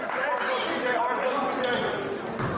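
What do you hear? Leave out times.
Basketball game in a school gym: a ball dribbling and bouncing on the hardwood floor amid players' and spectators' voices, echoing in the hall.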